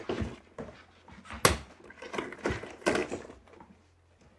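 Paper rustling and pages being turned in bound court bundles, with a sharp tap about one and a half seconds in.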